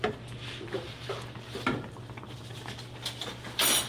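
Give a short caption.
Spatula stirring sauce in a metal saucepan on a gas stove.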